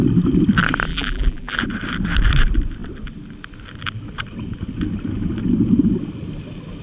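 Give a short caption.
A scuba diver breathing through a regulator underwater, heard through the camera housing.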